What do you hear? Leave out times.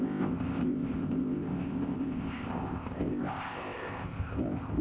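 Racing engines running hard, their pitch rising and falling over and over as they accelerate and back off. Several engines overlap.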